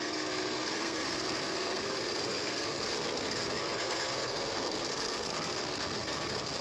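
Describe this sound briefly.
Single-cylinder 6.5 hp Predator 212cc OHV engine of a homemade mini chopper.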